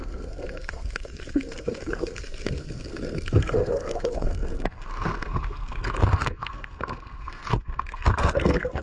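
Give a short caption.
Muffled rushing and gurgling of water heard through a camera held underwater, with a few sharp knocks.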